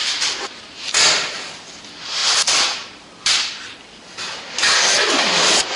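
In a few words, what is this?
adhesive tape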